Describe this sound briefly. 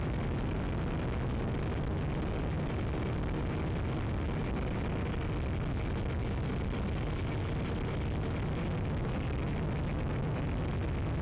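Syma X5C quadcopter's four small brushed motors and propellers running in flight, picked up by its own onboard camera: a loud, constant buzzing hum with a few steady pitches.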